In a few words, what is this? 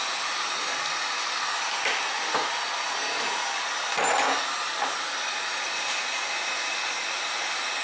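heat gun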